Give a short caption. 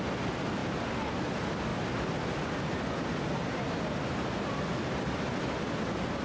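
Trümmelbach Falls, a waterfall plunging through a rock gorge inside the mountain, rushing in a loud, steady noise.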